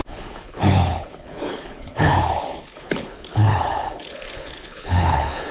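A person breathing hard, with four heavy exhales about every second and a half, as after exertion on the bike. A loud rushing noise cuts off abruptly at the very start.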